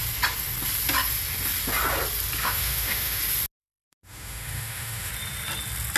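Chopped onion and tomato masala sizzling in oil in a nonstick frying pan while a plastic spatula stirs it, scraping the pan about once a second. The sound cuts out for half a second a little past the middle and fades back in.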